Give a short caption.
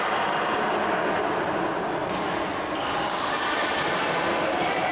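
Echoing hubbub of a busy badminton hall.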